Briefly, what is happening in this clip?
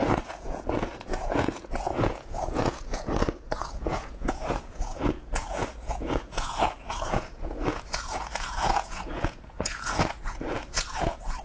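Close-up eating sounds.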